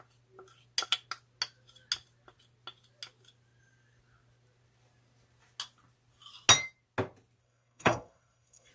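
Metal spoon tapping and scraping against a small ceramic bowl while cornstarch is spooned into a sauce, a quick run of light clinks. After a pause come a few louder clinks of metal on ceramic, and near the end a wire whisk starts stirring the sauce in the bowl.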